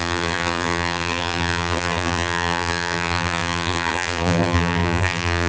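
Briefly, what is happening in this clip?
Ice hockey play: skate blades scraping on the ice, with sticks and puck clicking now and then.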